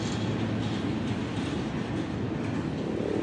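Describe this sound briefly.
Freight train cars rolling past.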